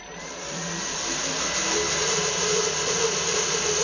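Bench drill press motor running up to speed over about two seconds, then running steadily as a 3.5 mm bit is fed down into two clamped brass plates.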